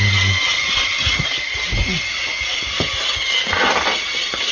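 Toy Gatling-style foam-dart blaster being worked by hand, its mechanism giving irregular clicks and ratcheting, over a steady high-pitched whine.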